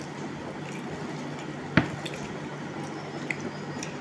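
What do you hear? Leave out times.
Fingers mixing boiled rice with masoor dal on a steel plate.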